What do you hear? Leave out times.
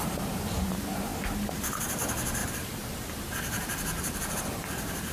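Pencil scratching on paper in short sketching strokes.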